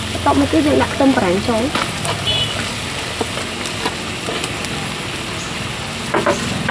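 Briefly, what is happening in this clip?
Crab curry sizzling in a metal wok.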